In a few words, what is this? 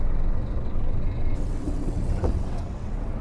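bus engine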